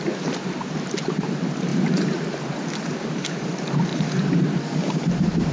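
Wind buffeting an action camera's microphone, a steady rumble with faint scattered clicks, gusting stronger in the last couple of seconds before the sound cuts off near the end.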